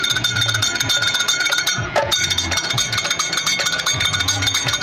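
Karadi majalu folk ensemble playing: large karadi and sambal drums beaten under a fast, continuous clanging of hand cymbals.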